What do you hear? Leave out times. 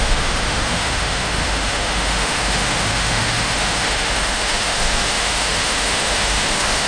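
Heavy torrential rain pouring steadily onto a palm-thatch roof and running off its edge. It is a dense, even hiss.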